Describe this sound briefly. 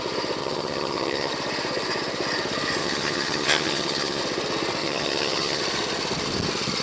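Harbor Freight Predator 212 cc (6.5 hp) single-cylinder OHV engine running on a homemade mini chopper as it is ridden, steady throughout.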